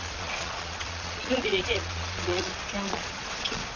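Brief, indistinct voices over a steady background hum and hiss, with a few light clicks from metal and plastic dishes being handled.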